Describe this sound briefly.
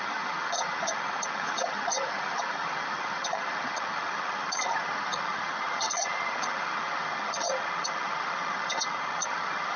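Irregular light clicks from a computer's input devices being operated while a MATLAB program is run, over a steady hiss with a faint hum.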